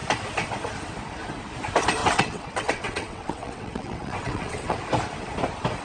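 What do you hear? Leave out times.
Train running along the track, heard from on board.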